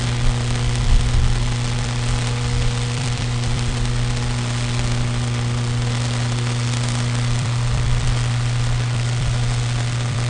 Soundscapes > Other
Acoustic Emissions from Corona Discharge in a Power Substation (500 kV - 60 Hz) - Recording date: May 13, 2025 - 15:00. - Recorder: Zoom, model H1N - Barreiras, State of Bahia, Brazil Citation: ARAUJO, R. L., Corona Discharge in a 500 kV Power Substation. Barreiras, Brazil.
60Hz, Corona, Discharge, Electric, Field, High, Power, Substation, Voltage